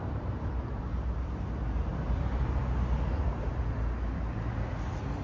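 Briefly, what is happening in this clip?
Road traffic on a city street: a steady rumble of passing cars.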